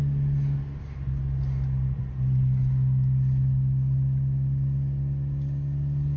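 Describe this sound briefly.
Toyota Corolla E11's turbocharged 1.3-litre 4E-FTE four-cylinder engine, heard from inside the cabin through its 3-inch stainless exhaust with Simmons Turbonett resonators.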